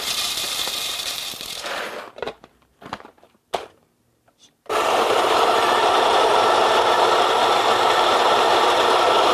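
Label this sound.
coffee grinder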